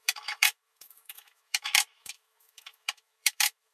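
Eggs being cracked by hand: a series of short, sharp clicks and taps of eggshell against the rim of a small ceramic ramekin.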